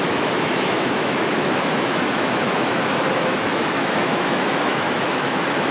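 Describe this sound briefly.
Steady, even rush of city street noise: traffic ambience with no distinct events.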